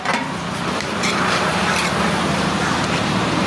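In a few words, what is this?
traffic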